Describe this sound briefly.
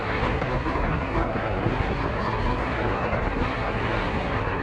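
Engine of the camera vehicle running steadily at highway speed, with wind and road noise on the microphone.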